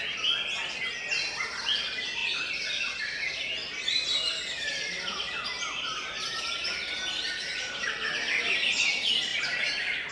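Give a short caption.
White-rumped shamas singing at once: a dense, unbroken tangle of whistles, trills and chirps.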